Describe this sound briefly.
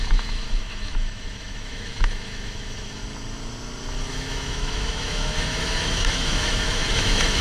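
Motorcycle on the move, with heavy wind rumble on the microphone over the engine.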